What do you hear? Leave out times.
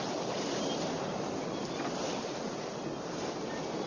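Sea water rushing and foaming along the hull of a sailing brig under way, with wind.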